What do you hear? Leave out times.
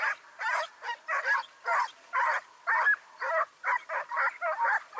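Segugio Italiano hound giving tongue on a hare's trail.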